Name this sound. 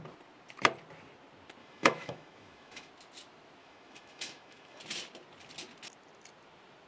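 foil and knife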